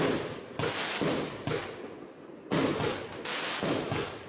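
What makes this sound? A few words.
fireworks cake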